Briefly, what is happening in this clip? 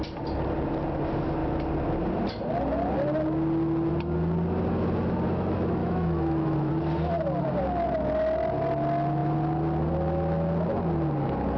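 City bus accelerating, heard from inside the cabin: the engine and transmission whine climb steadily in pitch and drop back at each gear change, a few times over.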